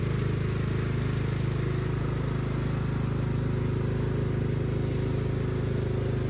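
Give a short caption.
Riding lawn mower's small petrol engine running steadily at constant speed.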